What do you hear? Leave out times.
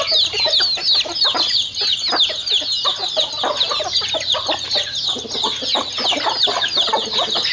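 Chickens calling over one another: a dense, continuous stream of rapid high peeps, with lower clucking underneath.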